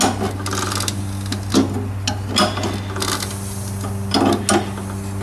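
Scattered metallic clicks and knocks, about ten spread unevenly, over a steady low hum, as the air-cooled flat-four engine of a 1973 VW Super Beetle is turned over by hand with a wrench on the crankshaft pulley nut to find top dead centre for a valve adjustment.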